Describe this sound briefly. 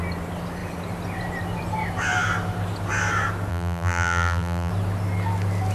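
Bird calls over a steady low hum: scattered small chirps.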